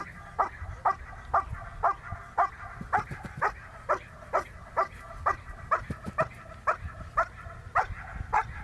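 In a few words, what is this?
dog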